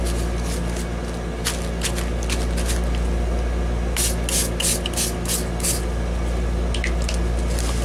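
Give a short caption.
Finger-pump spray bottle of homemade liquid-watercolour spray misting colour through a stencil onto deli paper.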